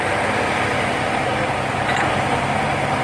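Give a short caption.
Komatsu PC120-5 hydraulic excavator's diesel engine running steadily as it works the bucket.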